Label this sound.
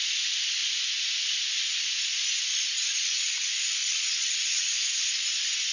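river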